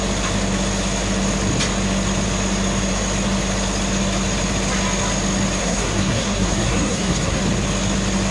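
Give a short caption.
Truck-mounted borehole drilling rig running under load, its engine and air compressor giving a loud, steady drone with a low hum, as compressed air blows rock dust out of the hole.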